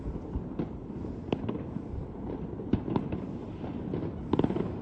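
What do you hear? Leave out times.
Fireworks going off: a constant, irregular run of sharp bangs and cracks over a steady low rumble.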